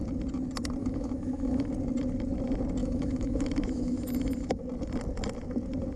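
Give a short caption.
29er full-suspension mountain bike rolling along a dirt trail: continuous tyre rumble and a steady low hum from the moving bike, with scattered clicks and knocks as it rattles over bumps.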